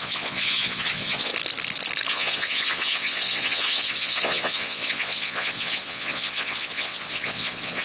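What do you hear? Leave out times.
Garlic and shallots, and later snake pieces with herbs, sizzling in hot oil in a steel wok.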